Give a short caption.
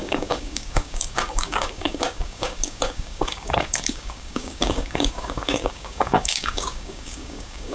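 Close-miked eating: a person biting and chewing dessert, with many short crunches throughout.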